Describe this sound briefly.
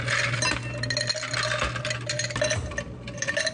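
Dishes and glassware clinking and knocking in quick succession.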